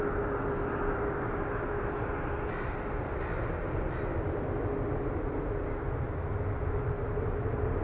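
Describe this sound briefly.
Boeing 737-800 jet engines on departure.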